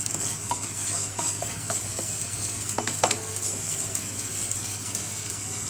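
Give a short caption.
A flat spatula stirring and scraping spices through melted butter in a nonstick pan, with a light sizzle and scattered sharp taps of the spatula against the pan. A steady low hum runs underneath.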